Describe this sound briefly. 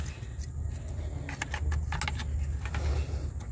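Plastic retaining clips on the underside of a battery box cover being pried at with a plastic pry tool: scattered sharp plastic clicks and rattles.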